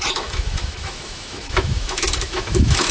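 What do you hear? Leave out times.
Irregular metal clicks, knocks and rattles of a nut and bolt being fitted by hand through a steel trailer-hitch receiver, with dull bumps.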